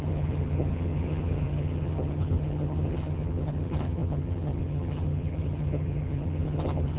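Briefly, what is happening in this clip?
Truck engine and road noise heard from inside the cab while driving on a highway.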